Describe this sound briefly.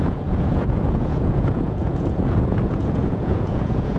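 Wind buffeting the microphone on a moving open wooden tram, over the tram's steady low running noise.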